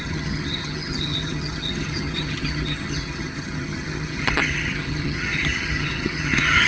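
Crows cawing in the distance, with a couple of harsh caws near the end, over a low steady outdoor hum. A single sharp click about four and a half seconds in.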